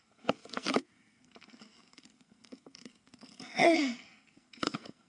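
Handling noise from a plush dancing Mickey Mouse toy held close to the microphone: scattered taps and knocks, with a brief falling squeal about four seconds in.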